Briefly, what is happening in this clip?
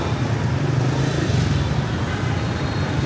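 Steady street traffic noise: a continuous low hum of passing vehicle engines.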